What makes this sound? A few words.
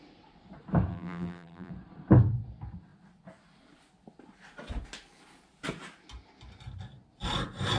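power tool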